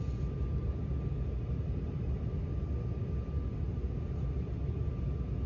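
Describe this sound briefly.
Steady cabin noise inside an Embraer 195 airliner on approach: a deep rumble of airflow and its two GE CF34-10E turbofan engines, with a thin steady whine above it.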